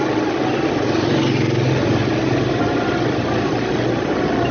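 A vehicle's engine running steadily with road noise while travelling, growing louder for a moment about one and a half seconds in.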